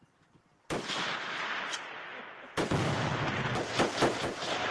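Tannerite exploding: a sudden loud blast about a second in that rolls on as a long rumble, then a second loud blast about two seconds later, followed by a few sharp cracks.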